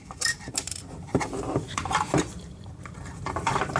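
Hard plastic clicks and knocks as the plastic housing of an ionic air purifier is handled and pressed on, a handful of short scattered taps.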